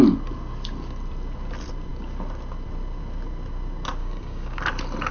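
Close-up eating sounds: quiet chewing with scattered small mouth clicks, and a sip through a straw about three and a half seconds in, followed by a few more clicks and a soft low thump.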